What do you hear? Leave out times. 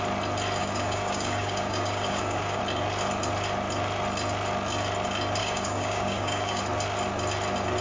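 Electric vacuum pump running with a steady hum, pulling suction on a Büchner funnel and filter flask during vacuum filtration of a hydroxide slurry.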